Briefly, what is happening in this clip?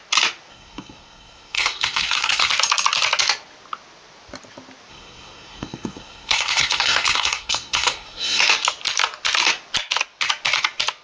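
Typing on a mechanical keyboard.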